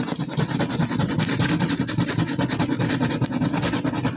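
Coin scraping quickly back and forth across the scratch-off panel of a paper lottery scratchcard, a fast, even run of short rasping strokes.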